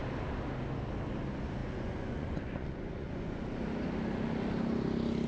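Steady engine and road noise from a motorbike riding along a city street, with a steady engine hum growing louder in the second half.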